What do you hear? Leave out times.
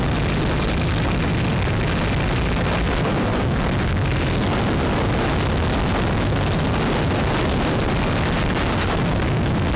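Harley-Davidson Iron 883's air-cooled V-twin engine running at road speed, loud and buried under heavy wind rush on the microphone.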